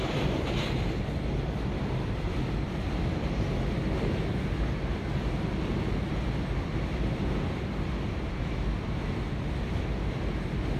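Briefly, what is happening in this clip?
NYC Subway train running over the steel Williamsburg Bridge: a steady rumble with wheel clatter on the track.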